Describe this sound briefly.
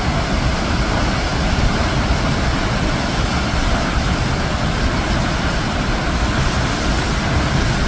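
The Zambezi River plunging over Victoria Falls into the gorge.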